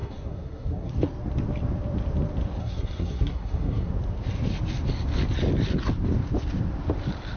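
Long knife scraping and slicing along porgy fillets and the fish's bones on a stone tabletop, in short strokes that come thickest in the second half. Wind rumbles on the microphone throughout.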